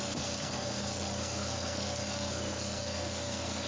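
Washing machine draining during a rinse cycle: a steady pump hum while rinse water pours from its drain hose into a utility sink.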